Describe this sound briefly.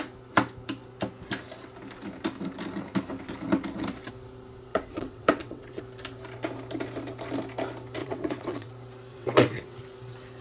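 Screws being worked out of a reel-to-reel tape deck's metal front panel with a screwdriver: scattered small metallic clicks and taps.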